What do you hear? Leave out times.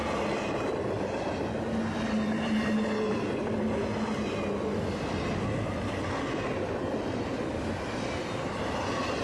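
Double-stack intermodal freight train's well cars rolling past at close range: a loud, steady noise of steel wheels running on the rails.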